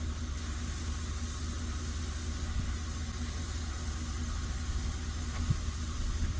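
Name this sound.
tire valve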